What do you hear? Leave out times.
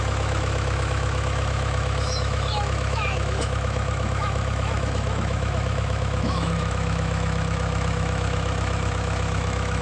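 Case 580E backhoe loader's diesel engine running steadily at idle.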